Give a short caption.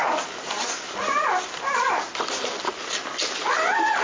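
Young golden retriever puppies whimpering and squeaking while they nurse, many short high cries, several at once, with a few soft clicks among them.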